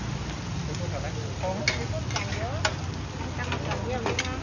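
Metal spatulas scraping and clacking against a flat griddle as crispy oyster-and-taro omelette is chopped and tossed, over a steady sizzle of frying. The sharp clacks come at irregular moments, a few of them standing out.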